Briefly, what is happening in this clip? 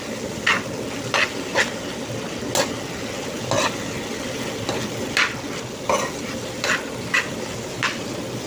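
Chicken and string beans stir-frying in a pan: a steady sizzle with sharp clicks and scrapes of the utensil against the pan as the food is tossed.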